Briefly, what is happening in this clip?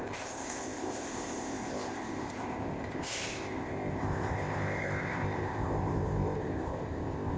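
Ikarus 280 articulated bus's diesel engine running, heard from inside the bus.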